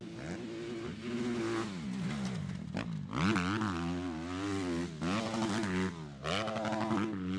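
Motocross bike engines revving hard, the pitch rising and falling again and again in quick swells. The sound cuts off abruptly near the end.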